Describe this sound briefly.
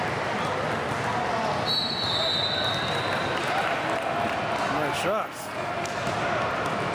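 A basketball bouncing on a hardwood gym floor among the indistinct chatter of spectators and players.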